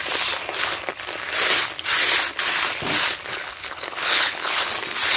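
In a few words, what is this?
sprayer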